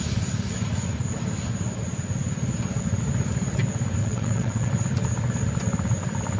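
A steady low rumble, with one faint click a little before the four-second mark.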